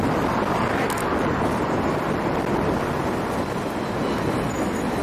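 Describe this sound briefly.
Steady rush of wind buffeting an outside-mounted camera's microphone, mixed with tyre and road noise from a car driving along city streets.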